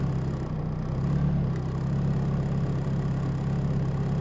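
Rally car's engine idling steadily, heard from inside the cabin.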